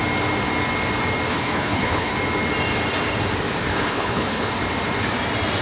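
Industrial cooling unit (chiller) running: a steady mechanical hum and whirr with faint steady whining tones, and a single short click about three seconds in.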